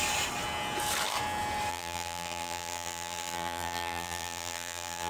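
Electric hair clippers running steadily with the guard off, shaving a head close to the scalp, with a brief louder pass about a second in.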